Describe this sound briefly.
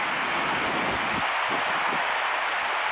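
Fast-flowing creek water rushing over rocks and riffles: a steady, even rushing hiss, with occasional short low rumbles on the microphone.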